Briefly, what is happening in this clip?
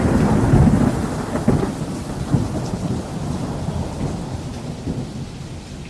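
Thunderstorm sound: a low rolling rumble with a rain-like hiss over it, fading out steadily.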